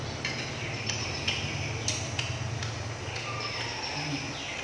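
Chewing with several sharp, irregular mouth clicks and smacks, mostly in the first few seconds. Under it there are faint, short falling bird chirps and a low steady hum.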